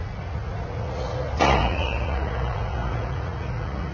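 Motorised stainless-steel bi-folding gate closing, with a steady low hum under it. A single sharp clack about one and a half seconds in is the loudest sound.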